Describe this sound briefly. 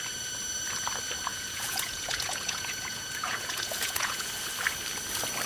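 Water splashing and trickling.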